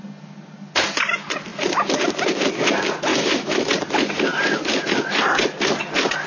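Wild turkeys beating their wings and thrashing in dry grass: a sudden loud start about a second in, then a rapid run of sharp flapping beats that keeps going.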